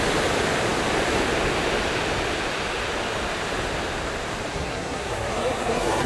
崇德村, Sioulin Township - Sound of the waves
Sound of the waves, The weather is very hot
Zoom H6 MS+Rode NT4